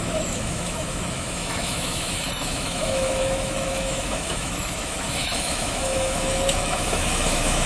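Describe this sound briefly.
Heavy loaded diesel lorry's engine running as it creeps slowly around a hairpin bend, with short hisses of air brakes.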